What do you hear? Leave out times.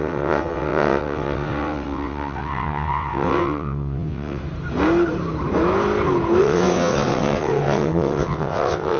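Muscle car on an autocross course, its engine revving up and down again and again as it accelerates and brakes between corners, with tyres squealing through the turns.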